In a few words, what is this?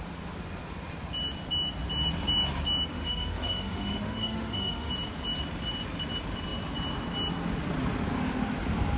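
reversing beeper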